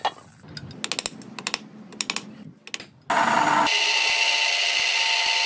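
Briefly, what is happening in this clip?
Tools and parts being handled with scattered knocks and clicks.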